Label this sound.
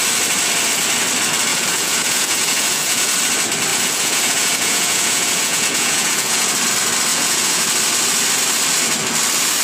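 motorcycle engines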